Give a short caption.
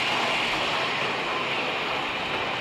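Train running past, a loud steady rush of wheel and rail noise that slowly eases.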